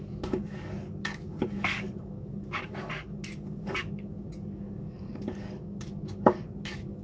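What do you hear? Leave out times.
Metal table knife and fork cutting cooked chicken on a paper plate: irregular scraping and light clicking of the cutlery.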